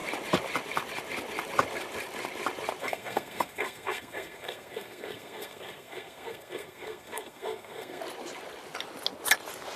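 Spinning reel being cranked and the rod worked during a jig retrieve: a fast, irregular run of small mechanical ticks and whirring that eases off a little, with one sharper click near the end.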